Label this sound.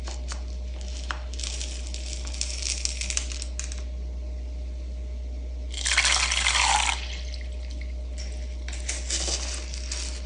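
lentils pouring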